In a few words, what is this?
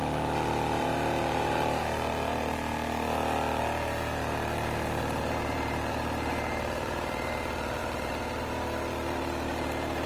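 RC truck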